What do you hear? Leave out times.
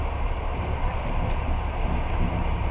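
Passenger train running at speed, a steady rumble with a faint steady whine over it, heard from inside the carriage.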